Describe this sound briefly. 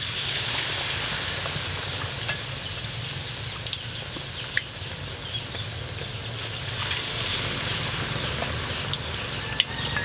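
Battered frog pieces deep-frying in hot oil in a wok, a dense crackling sizzle as they are turned with tongs.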